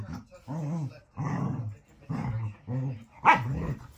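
Puppies play-fighting: a string of about six short, arching play-growls, with a sharp yip-bark near the end that is the loudest sound.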